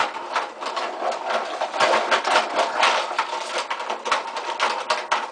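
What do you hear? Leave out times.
Plastic toys clattering and rattling against each other as they are rummaged through and handled, a rapid run of many small clicks and knocks.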